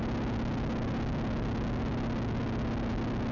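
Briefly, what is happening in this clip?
Steady, loud drone of a PZL-104 Wilga light aircraft's piston engine and propeller in level flight, heard from inside the cabin.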